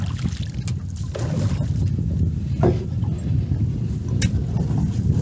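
Low, steady rushing of river water around a small boat being poled along, mixed with wind on the microphone. A few light knocks, and a short falling squeak about two and a half seconds in.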